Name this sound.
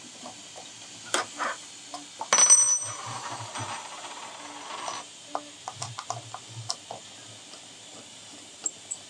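screwdriver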